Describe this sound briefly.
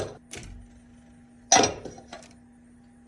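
A few sharp metallic clicks and clinks.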